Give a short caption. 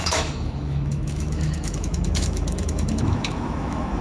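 A bicycle's freewheel ratchet ticking and its parts rattling as it is wheeled and ridden on pavement, over a steady low rumble.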